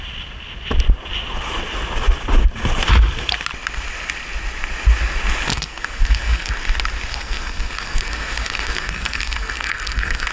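Whitewater rapids rushing around a kayak, with irregular sharp splashes and knocks from paddle strokes and water striking the boat and camera, over a low rumble.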